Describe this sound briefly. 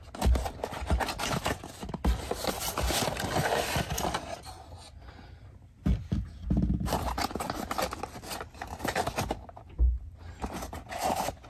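A cardboard perfume box being handled and opened by hand: scraping and rustling of the card with many small clicks and knocks as it is turned over and the bottle is taken out.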